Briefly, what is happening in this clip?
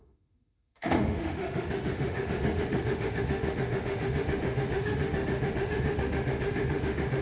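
Ship's port main diesel engine running under test: a loud, steady engine noise with an even pulsing beat.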